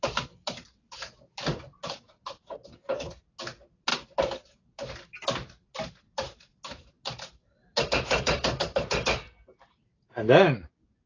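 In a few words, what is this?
potato masher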